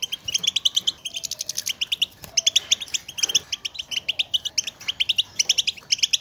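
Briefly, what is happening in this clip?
European goldfinch twittering: a continuous stream of rapid, high chirps and short trills. It is the excited contact call that goldfinches use to call to one another and announce their presence.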